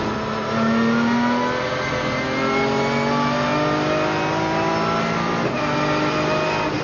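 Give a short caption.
BMW S50B32 3.2-litre straight-six of a 1996 M3 E36 race car, heard from the cockpit under hard acceleration. The revs climb in long pulls, each cut off by a quick drop at a gear change.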